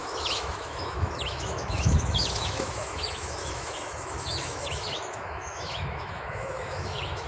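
Small birds chirping in short, quick falling notes, scattered throughout over a steady outdoor background hiss. A thin, steady high buzz holds for a few seconds in the middle.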